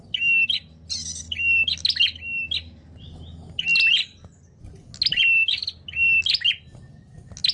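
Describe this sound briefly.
Tailorbird (prenjak kepala merah) calling noisily.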